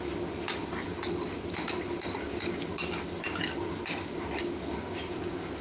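Light clinks and taps of a dish and utensil against crockery as peeled tomato is tipped and scraped into a stainless steel saucepan: about a dozen irregular clicks, roughly three a second, then a louder knock near the end.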